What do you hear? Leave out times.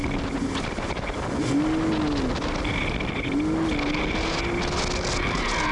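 Jet ski engine running hard over a rush of wind and water noise.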